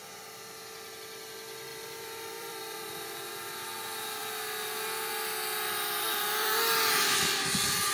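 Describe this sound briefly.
Flitt foldable toy quadcopter buzzing in flight, its small propellers giving a steady high whine that wavers in pitch.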